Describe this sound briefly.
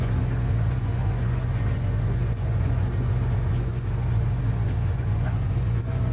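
Zetor 5211 tractor's three-cylinder diesel engine running steadily under ploughing load, heard from inside the cab.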